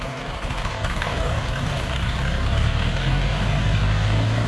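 Gyrocopter's engine running at idle on the ground, turning the rear pusher propeller. It swells over the first second or so, then holds steady with a low hum.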